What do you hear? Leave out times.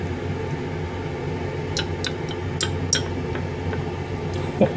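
Scattered light clicks and clinks of a metal spoon and fingers against a ceramic gratin dish as stuffed tomatoes are pressed into meat sauce, over a steady low hum.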